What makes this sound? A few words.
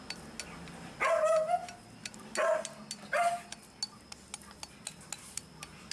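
dog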